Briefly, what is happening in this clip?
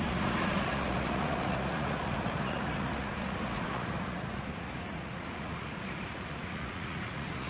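Boeing 747's four jet engines running with a steady rush as the airliner rolls out on the runway after touchdown, swelling and easing a couple of times.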